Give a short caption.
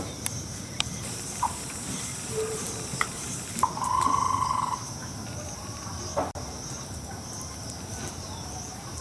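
Insects chirring steadily in the background.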